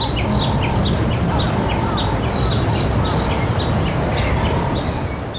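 Birds chirping, short repeated calls about three or four a second, over a steady low rumble; it all fades out near the end.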